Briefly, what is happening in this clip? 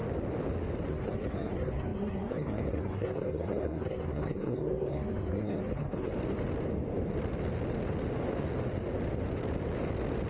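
Steady wind noise on the microphone of a camera mounted on a paraglider wing, caused by the airflow in flight; it eases briefly a few times.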